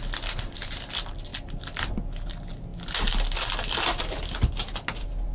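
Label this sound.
card pack wrapper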